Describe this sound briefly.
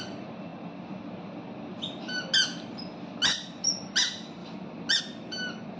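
A toddler's squeaky shoes squeaking with her steps.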